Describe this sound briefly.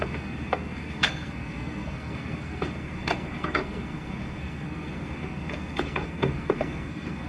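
Cotton fabric being handled and lined up under a sewing machine's presser foot: soft rustling with scattered small clicks and taps over a steady background hiss.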